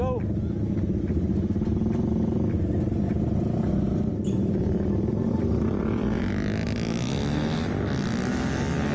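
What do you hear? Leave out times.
Small single-cylinder underbone motorcycle engines running, with a few throttle blips that rise and fall in pitch.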